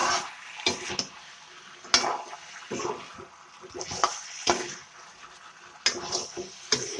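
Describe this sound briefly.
Metal spatula scraping and clinking against a wok as chunks of chicken are stirred. A few scattered clinks and one louder knock come first.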